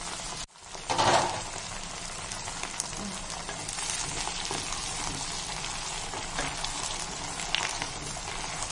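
Brinjals, small onions and garlic frying in hot sesame oil in a stainless steel pot, with a steady sizzle that is briefly louder about a second in. A wooden spatula stirs and scrapes the vegetables in the pot.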